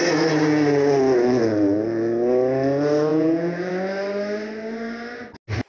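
Peugeot 208 rally car engine through a hairpin: the note drops as the car slows round the bend, then rises steadily for a few seconds as it accelerates away, fading, and cuts off suddenly near the end.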